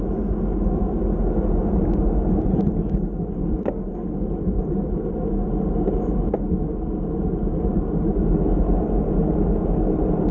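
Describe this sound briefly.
Steady wind rush and road rumble on a bicycle-mounted action camera's microphone while riding at speed, with a few brief ticks.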